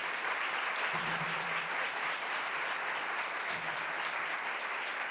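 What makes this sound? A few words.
audience applause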